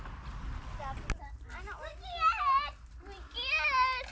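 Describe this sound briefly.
Children's voices at play: scattered chatter and calls.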